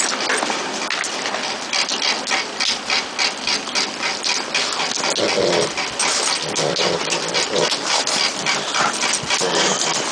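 Two Boston terriers play-wrestling, giving short grunts and whines from about five seconds in, over many short crunching clicks of paws and boots in the snow.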